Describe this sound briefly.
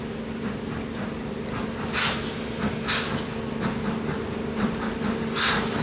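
Steam locomotives working slowly.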